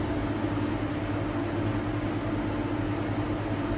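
Steady mechanical hum and hiss with a constant low tone, from the shop's row of refrigerated drinks coolers.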